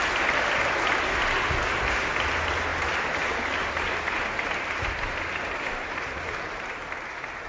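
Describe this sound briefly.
Audience applauding.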